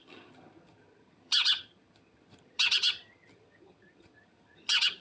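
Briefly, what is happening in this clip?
House sparrow chirping.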